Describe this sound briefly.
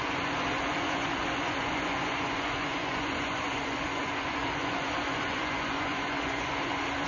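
Fire engine running steadily at the scene, a constant mechanical hum, with the hiss of a firehose spraying foam and water onto a burnt-out car.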